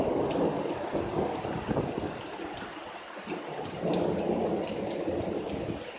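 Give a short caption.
Heavy rain pouring down in strong gusting thunderstorm wind.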